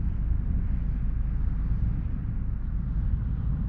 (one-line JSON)
{"title": "Poste-de-secours-Piemansons-Plage, Camargue, Arles, Frankreich - The sea and an army helicopter", "date": "2021-10-19 13:40:00", "description": "At this time of the year only few people around. Some fishermen (the dog of one can be heard). An army helicopter passing overhead, probably on patrol along the coastline. Binaural recording. Artificial head microphone set up in the windshade of the Poste-de-secours building. Microphone facing west. Recorded with a Sound Devices 702 field recorder and a modified Crown - SASS setup incorporating two Sennheiser mkh 20 microphones.", "latitude": "43.35", "longitude": "4.78", "altitude": "1", "timezone": "Europe/Paris"}